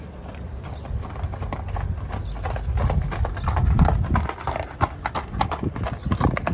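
Hooves of a Thoroughbred horse walking on gravel: a run of crunching clip-clop strikes that grows clearer and more frequent about a second in, over a low rumble.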